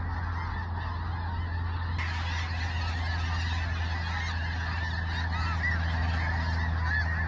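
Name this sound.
bird flock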